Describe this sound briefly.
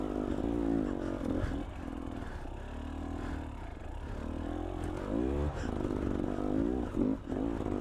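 Two-stroke dirt bike engine revving up and down over and over.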